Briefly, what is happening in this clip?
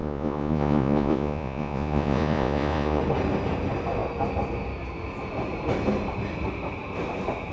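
Onboard running sound of a JR East E235 series motor car slowing for a station.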